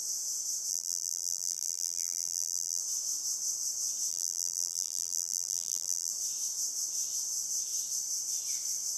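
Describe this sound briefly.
Steady, high-pitched buzzing chorus of tropical insects in mangrove forest.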